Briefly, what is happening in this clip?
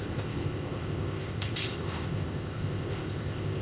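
Click-type torque wrench ratcheting and clicking as the oil pump bolts are brought to 35 foot-pounds.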